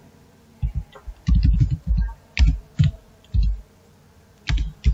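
Computer keyboard being typed on: slow, irregular keystrokes, about a dozen short clicks.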